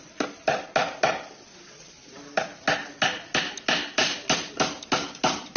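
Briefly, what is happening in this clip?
Hammer nailing plywood panels together: four blows, a short pause.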